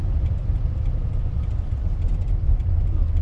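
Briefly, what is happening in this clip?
A 1984 Daihatsu Hijet 1000 driving along at a steady pace, heard from inside the cab: a loud, steady low rumble of engine and road noise.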